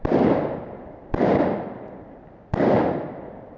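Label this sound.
gunshot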